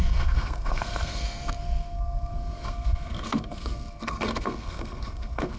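Rumble and rustle from the camera being handled and moved, under a faint steady tone, then a few light clicks near the end as metal sockets are handled in a socket tray.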